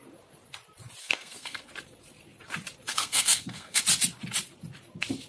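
Sheets of colour paper rustling and crinkling as they are folded and slid across a tabletop, in a string of short rustles that are loudest about halfway through.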